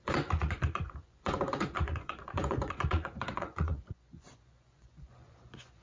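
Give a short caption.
Typing on a computer keyboard.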